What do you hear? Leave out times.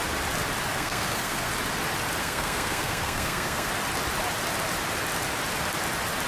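Steady rain falling in an even hiss.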